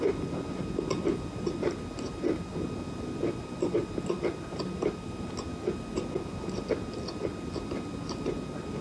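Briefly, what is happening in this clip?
Close-up chewing of crisp round crackers sandwiched with guava jam.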